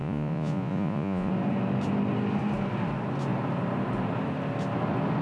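Kia XCeed's 1.5-litre turbocharged four-cylinder petrol engine pulling hard under full acceleration, heard from inside the cabin over tyre and road hiss. Its note climbs in pitch, falls back once around the middle and climbs again.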